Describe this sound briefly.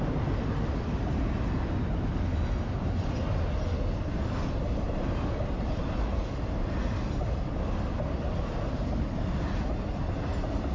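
Intermodal freight cars of a long freight train rolling past at about 46 mph: a steady rush and rumble of steel wheels on rail with faint clicking over the rail joints.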